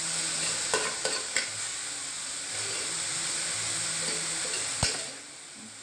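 Grated carrot frying in ghee in an aluminium pressure cooker, sizzling steadily while a metal spoon stirs and scrapes it, with a few light clicks of the spoon on the pot. There is one sharp knock about five seconds in, after which the sizzle is quieter. This is the medium-flame stage where the carrot is fried until its raw smell is gone.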